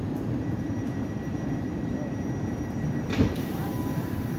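Class 450 Desiro electric train standing at the platform with its doors open, its on-board equipment humming steadily. About three and a half seconds in there is a sharp click, then a high hiss.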